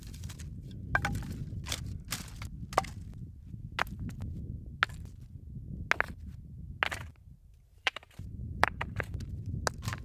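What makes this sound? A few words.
rocks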